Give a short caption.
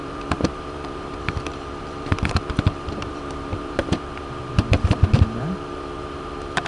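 Typing on a computer keyboard: irregular bursts of keystrokes with pauses between, over a steady faint hum.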